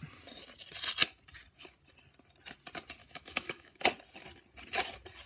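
Plastic wrap on a small cardboard toy box being peeled and torn off by hand: irregular crinkling and crackling with a few sharper snaps.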